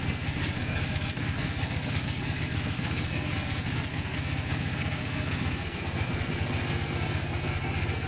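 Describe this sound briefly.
Large band sawmill running steadily, its blade ripping lengthwise through a big log: an even low machine drone under the noise of the cut.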